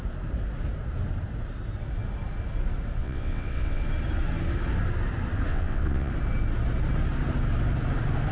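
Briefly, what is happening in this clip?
Town street traffic noise.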